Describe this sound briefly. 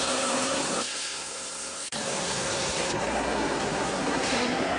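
Loud workshop machinery noise.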